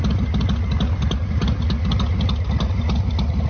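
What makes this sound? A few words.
motorcycle engine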